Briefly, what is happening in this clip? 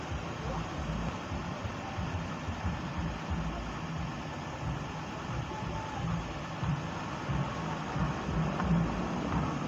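Car engine running in gear, spinning a jacked-up front wheel.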